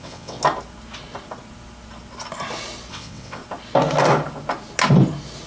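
A hand crimper clicking shut on an insulated wire connector, then hand tools set down on a wooden workbench: two louder knocks about a second apart, near the end.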